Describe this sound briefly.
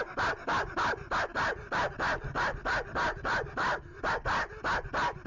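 A man barking like a dog into a headset microphone.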